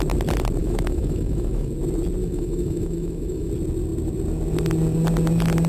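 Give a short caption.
Race car engine pulling hard, heard from inside the car.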